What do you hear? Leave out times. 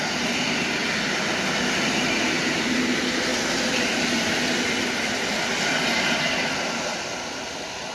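EN57 electric multiple unit passing on the near track.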